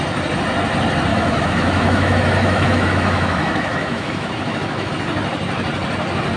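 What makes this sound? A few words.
truck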